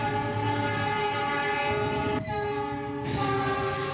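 Diesel locomotive's multi-tone air horn, held in one long blast as the train passes close by. About two and a half seconds in, the chord dips and shifts lower, then carries on.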